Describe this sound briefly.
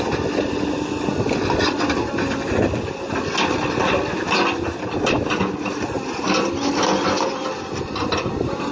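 JCB 3CX backhoe loader's diesel engine running under load as the backhoe digs, with frequent sharp clanks and knocks from the bucket and arm working in the soil.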